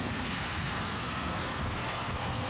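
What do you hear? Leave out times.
Jet airliner engines running loud and steady as airliners come in to land.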